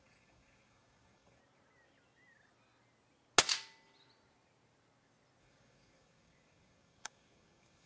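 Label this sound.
air rifle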